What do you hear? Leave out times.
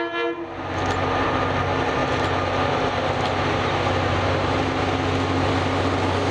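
A DBR-class diesel locomotive approaching and passing. Its distant engine hum slowly grows louder.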